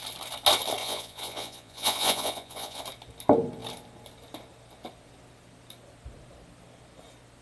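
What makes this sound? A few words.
plastic wrapper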